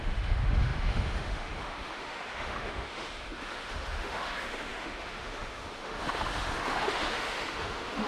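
Wind buffeting the microphone over small waves washing and splashing at the water's edge, with a louder rush of water about five and a half to seven and a half seconds in.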